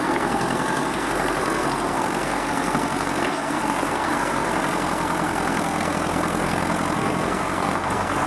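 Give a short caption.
Late-1960s Fiat crawler bulldozer's engine running steadily just after starting.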